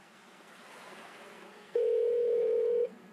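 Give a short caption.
A telephone ringing tone.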